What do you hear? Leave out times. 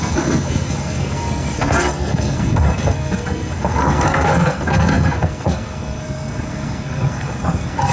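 Kobelco excavator's diesel engine running steadily, with repeated irregular knocks and scrapes as the bucket works against rock.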